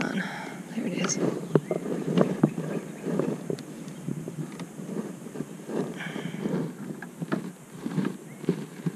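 Irregular knocks, taps and rustles of a bream being handled and unhooked in a rubber landing net resting on a plastic kayak.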